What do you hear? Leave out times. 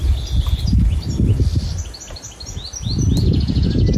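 Songbirds chirping and trilling over and over, with irregular low thumps, knocks and rustling from nearby handling.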